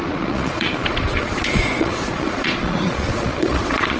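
Toy alphabet blocks knocking and clicking together as a child handles and sorts them: a handful of short, sharp clicks at uneven intervals, the loudest about a second in.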